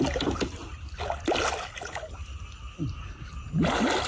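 Shallow water sloshing and splashing in three short bursts as a person wades and gropes by hand for freshwater prawns: one at the start, one about one and a half seconds in, one near the end.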